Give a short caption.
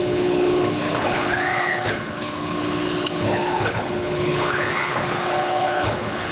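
Cincinnati 135-ton hydraulic press brake running: its hydraulic pump gives a steady hum, with several knocks and short whines that rise and fall as the ram is cycled.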